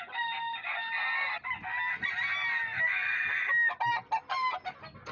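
Gamecock roosters crowing, their crows overlapping for about four seconds, followed by a run of shorter calls near the end.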